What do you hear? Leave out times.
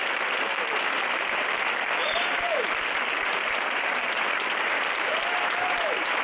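Large audience applauding steadily and at length in a concert hall, with a few voices calling out now and then over the clapping.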